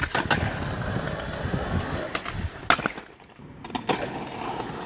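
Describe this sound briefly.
Skateboard wheels rolling on rough asphalt, broken by many sharp wooden clacks of tail pops, landings and boards slapping the pavement on bails.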